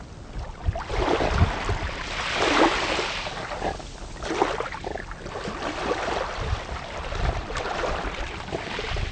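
Small sea waves washing onto a pebble shore and around rocks right by the microphone, each wash swelling and fading every couple of seconds.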